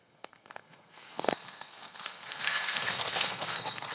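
Ring-necked pheasant flushing from tall grass: a rough whir of wingbeats starting about a second in, loudest in the second half.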